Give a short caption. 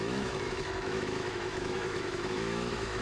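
Two-stroke dirt bike engine under way, its pitch rising and falling over and over as the throttle is worked.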